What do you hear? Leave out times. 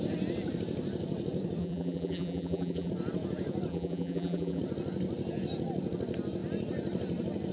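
Crowd of spectators chattering over a steady low hum.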